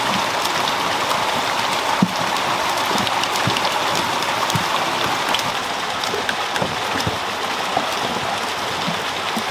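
Water gushing steadily from several pipe outlets into eel holding tanks, splashing on the water surface. Scattered light knocks and splashes sound over it, with one sharper knock about two seconds in.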